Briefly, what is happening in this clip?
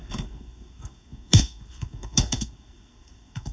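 Typing on a keyboard: irregular keystrokes in short runs.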